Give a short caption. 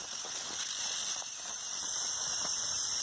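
The Lego Technic RC snowmobile's two buggy motors driving its tracks through snow, running in spells that stop and start again several times, with snow crunching under the tracks.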